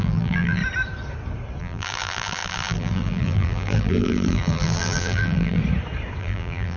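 Two bursts of rapid-fire camera shutter clicks, each lasting under a second, about three seconds apart, with a softer low rumble in between.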